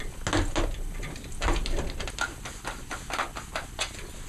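Scattered small clicks and knocks as the fore-end stock and its screw are taken off a Ruger 10/22 Takedown barrel, with a quick cluster of louder clicks near the end.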